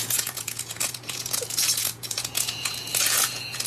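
Foil wrapper of a 2021 Topps Series 1 baseball card pack crinkling and tearing as it is ripped open by hand: a string of quick, irregular crackles.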